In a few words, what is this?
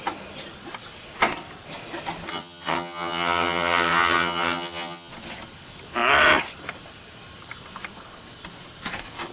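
tractor engine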